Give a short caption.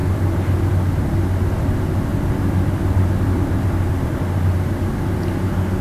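A steady low hum under an even background noise.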